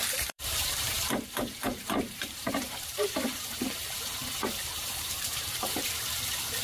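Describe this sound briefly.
Hammer striking nails to fasten bamboo poles to a wooden frame. A few scattered blows come first.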